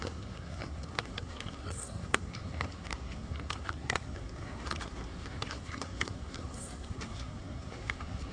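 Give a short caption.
Baby raccoon eating dry kibble from a metal pan: a steady run of small, irregular crunches and clicks as it chews.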